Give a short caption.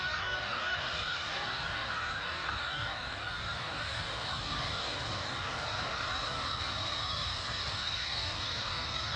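Boeing 747-400's four Rolls-Royce RB211 turbofans at takeoff power on the takeoff roll: a steady jet roar with a whining tone that slowly drops in pitch as the aircraft moves away.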